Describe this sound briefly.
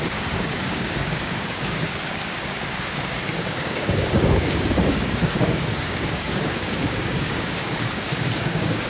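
Heavy rain pouring steadily, with low thunder rumbling several times.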